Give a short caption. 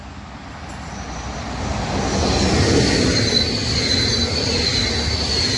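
Electric passenger train, a red SBB locomotive hauling double-deck coaches, passing close by.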